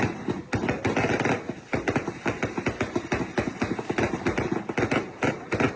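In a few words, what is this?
firecrackers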